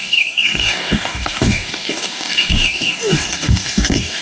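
A songbird singing a quick run of short repeated chirps, twice, over scattered low knocks and thumps on the boat.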